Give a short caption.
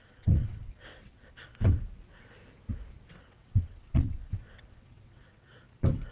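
About a dozen heavy knocks on a door, unevenly spaced, some in quick pairs, over a faint steady low hum.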